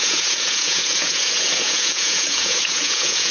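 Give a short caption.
Meat sizzling steadily in oil and caramelised sugar in a caldero, a constant frying hiss.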